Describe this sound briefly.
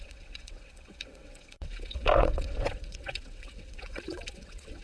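Underwater sound picked up by a camera held below the surface.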